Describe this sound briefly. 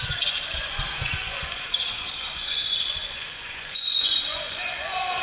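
A basketball being dribbled on an indoor court.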